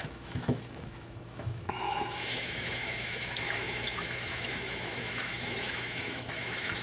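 Kitchen tap running steadily into a sink, starting about two seconds in after a few light clicks and knocks.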